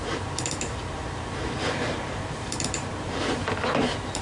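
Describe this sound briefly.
Clicking on a laptop's keys and buttons: two quick runs of about three clicks each.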